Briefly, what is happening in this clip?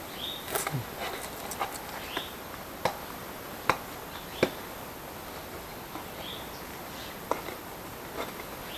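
A stiff paper-and-plaster canopy shell being handled and flexed, giving scattered crackles and sharp clicks.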